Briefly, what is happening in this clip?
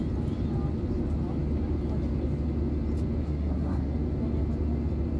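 Steady cabin noise inside an Airbus A320neo airliner: an even, deep rumble of engines and airflow with a few constant hum tones. Faint murmur of passenger voices in the background.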